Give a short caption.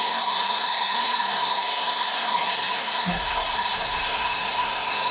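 Electric air pump running steadily with a constant high whine, inflating an inflatable.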